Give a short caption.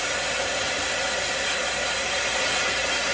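Small handheld craft dryer blowing hot air over a chalkboard stencil to dry the freshly applied chalk paste: a steady airy hiss with a faint motor whine, holding even throughout.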